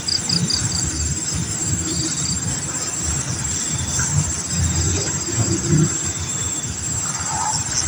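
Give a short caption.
Insects chirping in short repeated pulses over an uneven low rumble.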